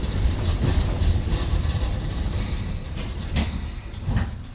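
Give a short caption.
Hakone Tozan Railway electric train heard from the driver's cab, running slowly over the station points with a low rumble and occasional clicks from the wheels, the rumble dying away as it comes to a stop.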